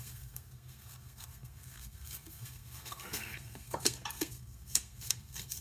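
Wire brush scrubbing grit and grime out of the threads of an old brake part: a run of irregular short scratchy scrapes and clicks over a steady low hum.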